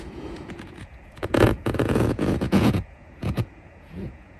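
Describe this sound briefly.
Tent fabric rustling and scraping as a rolled-up flap on the tent wall is handled and tied back by hand.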